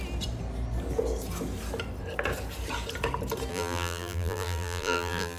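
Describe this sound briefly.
Seasoned raw meat chunks being stirred and mixed with a spatula in a pressure-cooker pot, scraping around the pot with occasional knocks against its side.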